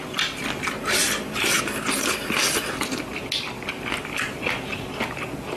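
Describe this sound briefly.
Close-miked chewing and biting as a man eats seafood kimchi kalguksu, biting into shrimp and working noodles, with wet mouth clicks throughout and a few louder, noisier bursts scattered through.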